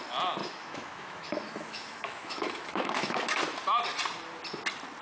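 Irregular sharp knocks of weapons and shields striking during a gladiator sparring bout, with a quick run of blows a little past the middle. Short voices come in among them, the loudest a brief rising cry about three and a half seconds in.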